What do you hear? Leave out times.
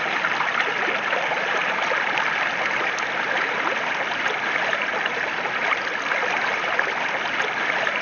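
Steady rush of running water, like a stream flowing.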